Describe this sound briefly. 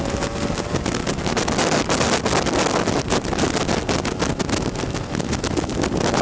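Wind buffeting the microphone of a camera on a moving Lambretta scooter, loud and gusting throughout, with the scooter's engine running underneath at road speed.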